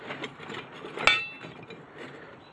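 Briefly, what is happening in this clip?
Steel clamps and metal parts being handled and adjusted on a metal welding jig.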